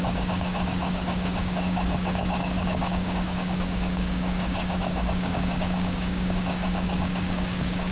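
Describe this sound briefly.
Pencil scratching on paper in runs of quick, short back-and-forth strokes, with brief pauses between runs, over a steady low hum.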